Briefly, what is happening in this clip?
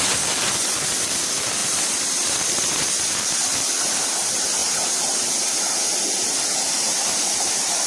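Hypertherm MAXPRO200 plasma torch cutting metal plate on a CNC table.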